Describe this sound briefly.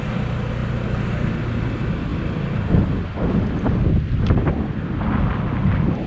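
Shineray Urban 150 motorcycle's small 150 cc engine running at low road speed on cobblestones, with wind on the microphone.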